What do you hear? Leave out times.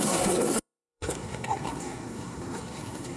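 Garden hose spraying water onto a wet concrete floor.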